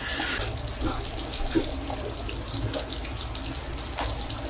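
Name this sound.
simmering sauce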